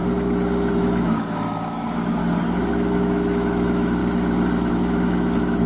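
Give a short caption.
Kubota B2441 compact tractor's three-cylinder diesel engine running under load, stuck in deep mud.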